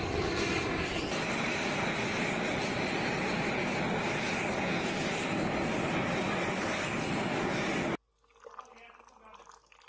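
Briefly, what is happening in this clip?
A small round file stroking quickly back and forth in the serration notches of a stainless steel knife blade, in three or four runs with short pauses, the blade giving a steady ringing tone under the strokes.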